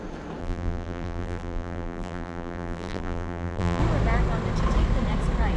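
Steady wind and road noise from riding an electric bike along a wet street. About three and a half seconds in it turns suddenly louder, with low wind buffeting on the microphone.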